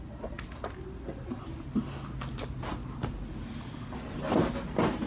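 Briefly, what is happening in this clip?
A woman with a mouthful of very spicy noodles breathing hard and sniffling against the burn.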